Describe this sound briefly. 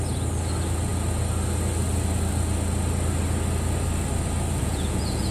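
EH200 electric freight locomotive standing still with its onboard machinery giving a steady low hum and a faint high whine.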